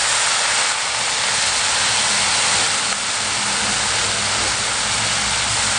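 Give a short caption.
Marinated chicken and onions sizzling as they fry in a metal kadai on a gas stove.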